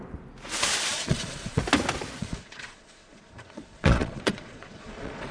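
Audi car doors being opened, a rustle and a latch click, then two doors slammed shut about half a second apart around four seconds in.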